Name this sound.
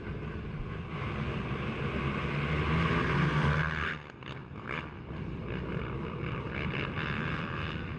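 ATV engine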